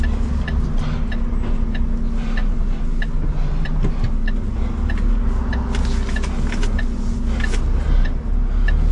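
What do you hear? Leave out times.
Garbage truck's diesel engine running with a steady low drone heard inside the cab.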